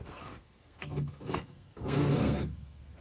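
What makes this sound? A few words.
drawing stick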